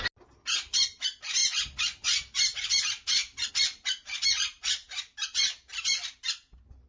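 A macaw squawking: a rapid run of short, harsh, shrill calls, about three or four a second, that breaks off near the end.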